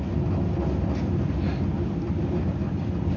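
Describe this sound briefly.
Alstom Minuetto diesel multiple unit under way, heard from inside the passenger car: a steady low rumble of engine and wheels on the rails, with a few faint clicks from the track.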